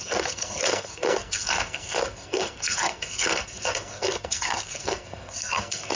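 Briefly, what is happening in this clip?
Hard ice being bitten and crunched between the teeth.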